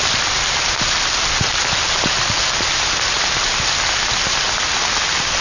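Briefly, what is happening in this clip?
Steady rain falling: an even hiss with individual drops ticking out a little louder here and there.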